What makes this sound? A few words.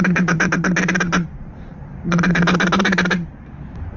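duck call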